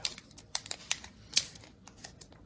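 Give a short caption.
Foil wrapper of a Pokémon booster pack crinkling and tearing as it is handled and opened.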